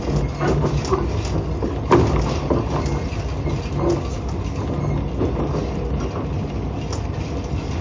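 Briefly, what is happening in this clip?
Commuter diesel railcar heard from inside the cabin.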